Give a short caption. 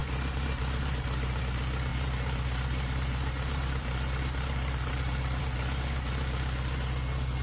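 1970 Volkswagen Beetle's air-cooled flat-four engine idling steadily, freshly reinstalled and running.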